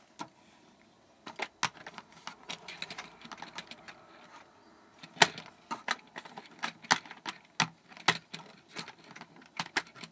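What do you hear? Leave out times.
Hornby OO-gauge Mk3 buffet coach being handled and set onto model railway track by hand: irregular sharp plastic clicks and taps of its body and wheels against the rails.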